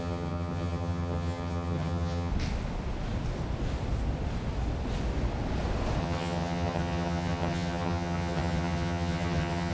Whitby, UK - West Cliff Lift
Going down in the lift ... lavaliers clipped to baseball cap ...
3 September